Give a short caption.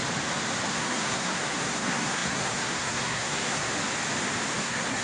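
Muddy rainwater runoff rushing across a road and pouring over its edge down an eroded bank.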